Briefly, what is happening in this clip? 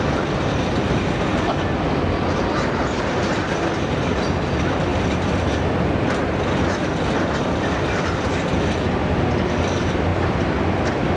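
Roadheader cutter drum on a Komatsu PC228 excavator grinding into a rock face: a loud, steady grinding clatter, thick with rapid clicks.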